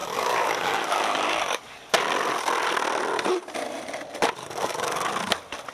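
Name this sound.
skateboard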